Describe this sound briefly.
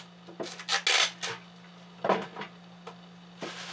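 Dishes and cutlery clinking.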